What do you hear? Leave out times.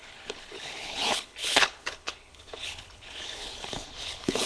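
Small RC truck with 3D-printed paddle tires driving through sand: irregular scraping and crunching, with scattered sharp clicks.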